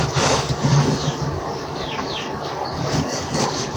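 A chef's knife quietly slicing through a red onion on a plastic chopping board, with faint light ticks in the first second. A few faint, short, falling chirps come in about one and two seconds in.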